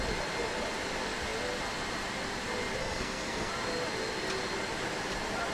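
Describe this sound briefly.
Airliner cabin during boarding: the steady hiss of the cabin ventilation under the murmur of passengers talking.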